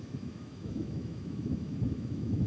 Evening in the interior of Minas Gerais, Brazil.
Mosquitoes and light rain with thunderstorms.
belo-horizonte, brasil, brazil, cachoeiras, countryside, field-recording, minas-gerais, Mosquitoes, nature, rain, rio-acima, rural, tangara, thunderstorm